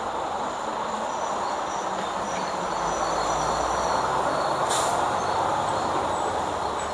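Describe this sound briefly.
Steady hiss of traffic on a wet street.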